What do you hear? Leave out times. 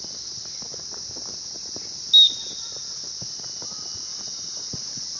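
Steady high-pitched insect chorus from the surrounding trees and grass.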